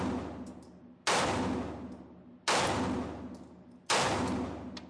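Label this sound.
pistol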